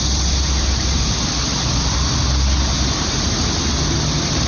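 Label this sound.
vehicle noise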